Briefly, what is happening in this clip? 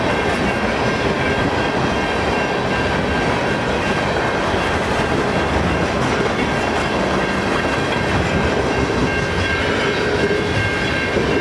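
Freight cars, mostly loaded tank cars, rolling past at track speed: wheels clacking over rail joints amid a dense rumble, with a steady high-pitched ringing throughout.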